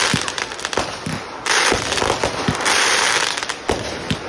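Aerial fireworks going off: a quick series of sharp bangs from the shells bursting, with stretches of hissing crackle in between.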